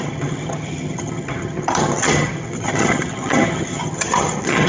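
Cardboard laptop box being opened by hand: a series of sharp taps and knocks with some scraping as the lid flaps are pulled free and lifted, starting about one and a half seconds in.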